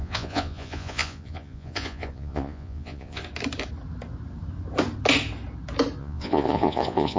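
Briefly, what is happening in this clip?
Plastic clicks and knocks from loading a single-serve coffee maker and pressing its lid shut, a run of small sharp taps over a low steady hum.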